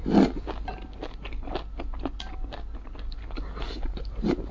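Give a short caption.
Close-miked eating sounds: a person chewing and biting food, with many small wet clicks and crackles and a few louder mouth sounds along the way.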